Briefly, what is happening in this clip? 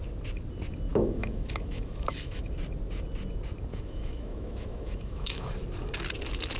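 Aerosol spray-paint cans hissing in a few bursts as paint goes onto the train's side.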